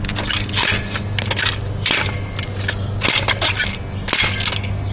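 An alkaline battery lying on asphalt is struck four times, about a second apart; each blow is a sharp crack as it is crushed.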